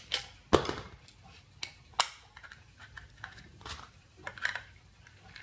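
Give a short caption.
A small screwdriver prying apart the clip-together plastic halves of an ultrasonic parking sensor's head: irregular clicks, scrapes and snaps of hard plastic.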